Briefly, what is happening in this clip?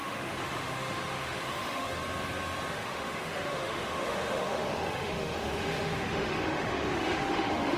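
National 9125A telescopic crane on an International 7500 truck working its boom: the truck engine runs under hydraulic load with a steady hydraulic whine.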